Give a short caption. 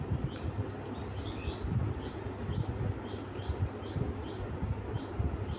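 Close-up chewing and mouth sounds, irregular soft knocks and crackle, from eating by hand.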